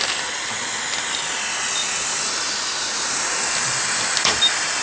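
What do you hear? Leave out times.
Hot air rework station blowing a steady hiss of air onto a small capacitor on a laptop logic board, heating its solder so the part can be removed.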